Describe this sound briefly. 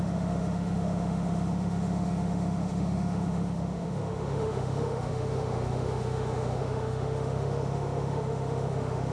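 Allis-Chalmers B tractor's four-cylinder engine running steadily as the tractor drives along a dirt track.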